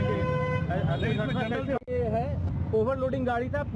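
A vehicle horn honks once near the beginning, a single steady tone lasting under a second, over the low rumble of street traffic.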